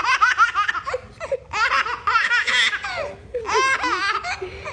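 A baby laughing hard: three bouts of quick, high-pitched giggles.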